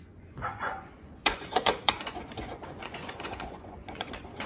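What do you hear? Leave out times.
Phillips screwdriver turning screws into the plastic chassis of a Roborock robot vacuum, heard as a run of light, irregular clicks and scrapes with a few sharper taps.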